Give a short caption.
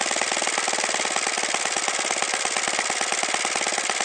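OS FS-95V four-stroke glow engine swinging a 14x6 propeller: idling steadily.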